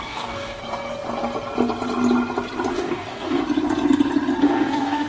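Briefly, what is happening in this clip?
Milk pouring in a steady stream from a measuring jug into a glass milk bottle, splashing as the bottle fills.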